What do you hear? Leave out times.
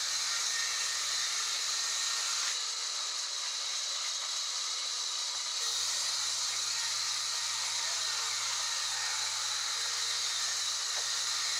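Large sawmill band saw running and ripping a timber beam lengthwise, a steady high hiss of the blade cutting through wood.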